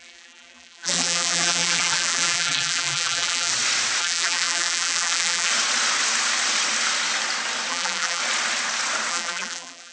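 Hot water poured from a plastic bucket into an empty plastic cooler used as a mash tun, gushing and splashing into it. It starts suddenly about half a second in, runs steadily for about nine seconds and tails off as the bucket empties.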